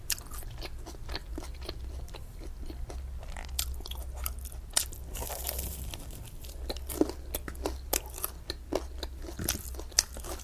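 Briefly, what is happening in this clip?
Close-miked chewing and biting of a rice-and-curry meal eaten by hand, with many sharp crunches and wet mouth clicks.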